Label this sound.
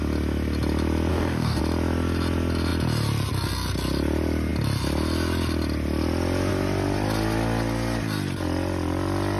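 dirt bike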